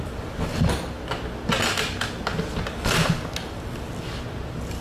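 Grow cabinet door being worked loose and swung open: a thump about a second in, a run of clicks and rattles, then a sharp knock just after three seconds, the loudest sound.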